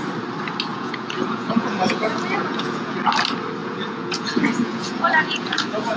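Indistinct voices murmuring in a busy office lobby, with scattered sharp clicks and knocks.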